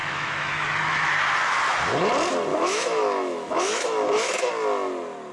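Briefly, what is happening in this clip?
Audi RS5 B8's 4.2-litre V8 through an Armytrix aftermarket exhaust.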